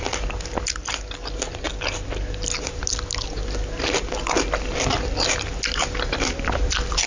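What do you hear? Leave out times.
Close-miked chewing and mouth sounds of a person eating handfuls of mansaf rice with yogurt sauce, with frequent irregular wet clicks and smacks. A faint steady hum runs underneath.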